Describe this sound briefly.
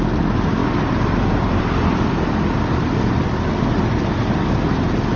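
Large drum fan running steadily: an even rushing noise with a low hum underneath.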